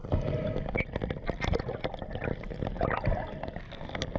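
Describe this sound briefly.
Sea water sloshing and gurgling around a camera in the waves, with irregular splashes as it dips in and out of the water.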